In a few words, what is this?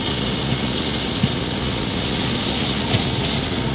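tractor engine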